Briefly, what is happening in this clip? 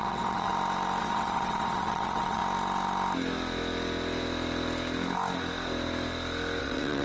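Rebuilt Hitachi air suspension compressor, an electric motor driving a piston pump, fitted with a new piston and barrel, running on test off a battery.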